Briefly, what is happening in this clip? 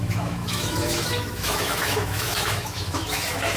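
Water running from a kitchen tap and splashing in a sink, in uneven surges.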